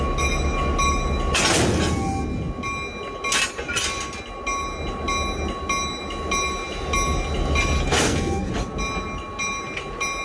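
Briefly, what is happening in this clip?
Diesel switcher locomotive running as it moves up to couple onto a freight car, its engine giving a steady low rumble under an evenly repeating ringing, like a locomotive bell.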